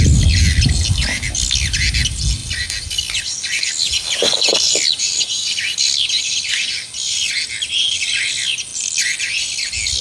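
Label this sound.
birds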